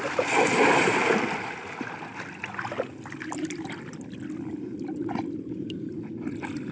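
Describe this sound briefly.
Heavy splashing and sloshing of muddy floodwater as people lunge and wade through it, full of sharp slaps and churning.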